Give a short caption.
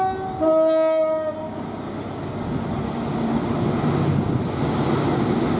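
Diesel locomotive sounding its two-tone horn.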